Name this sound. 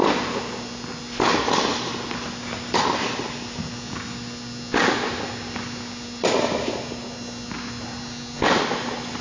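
tennis ball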